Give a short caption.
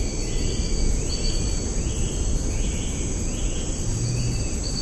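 Tropical rainforest ambience: a steady high-pitched insect drone over an even hiss, with birds giving many short, downward-sliding calls again and again.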